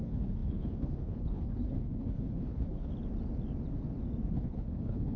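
Strong wind blowing across the microphone, a steady low rumble with small gusts. Faint high bird chirps and short trills come through it now and then.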